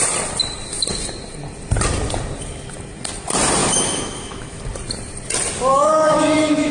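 Badminton rackets striking a shuttlecock back and forth in a rally, several sharp hits echoing in a large sports hall, with a few brief shoe squeaks on the court floor. A player gives a loud drawn-out shout from about five and a half seconds in.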